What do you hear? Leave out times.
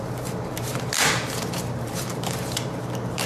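A tarot deck being shuffled by hand: soft card rustling broken by about five sharp card snaps spread through.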